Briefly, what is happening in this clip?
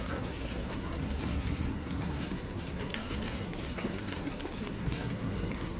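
Steady rain falling, with many small drops pattering and a low rumble of distant thunder underneath.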